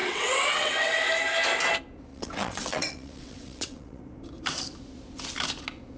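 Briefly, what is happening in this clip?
Electric lift motor spinning up.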